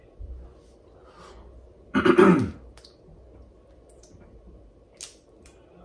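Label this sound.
throat clearing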